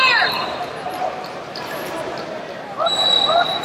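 Voices shouting in a large arena hall: a loud call at the very start and another shorter shout about three seconds in, over a low background of the hall.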